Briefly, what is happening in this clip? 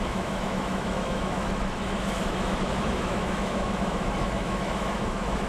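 Bus engine and tyre-on-road rumble heard from inside the bus cruising at highway speed: a steady low drone with a constant hum.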